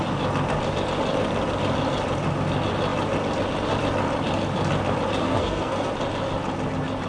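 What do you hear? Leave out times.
Belt-driven bakery dough mixer running steadily, its motor humming and the mixing arm churning flour and dough.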